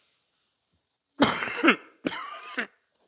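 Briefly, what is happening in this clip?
Chalk tapping and scratching on a chalkboard as a sentence is written, in short faint strokes.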